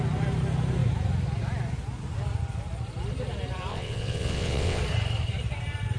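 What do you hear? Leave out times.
Motor scooters riding slowly past one after another on a dirt path, their small engines swelling and fading as each goes by.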